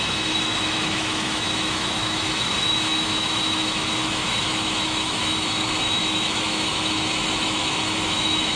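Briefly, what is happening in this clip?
Boeing 747-400's General Electric CF6 turbofans running at idle after engine start: a steady, loud rush with a high whine over it and a lower steady hum.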